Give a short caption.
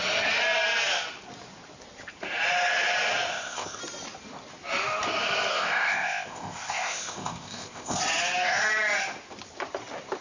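Sheep bleating over and over: about six long, wavering calls with short gaps between them.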